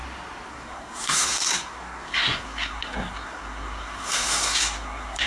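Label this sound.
playing cards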